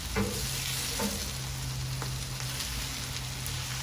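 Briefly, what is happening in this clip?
Italian sausages sizzling on a hot Blackstone flat-top griddle, a steady frying hiss.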